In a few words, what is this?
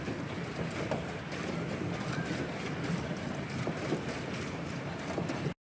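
pedal boat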